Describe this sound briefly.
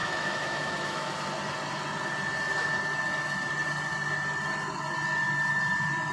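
Industrial flatwork ironer running with a sheet feeding through its rollers: a steady machine hum with a high steady whine over it.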